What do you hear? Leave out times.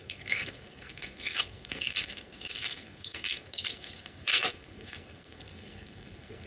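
Red glitter slime being worked out of a clear plastic tube and squeezed between fingers.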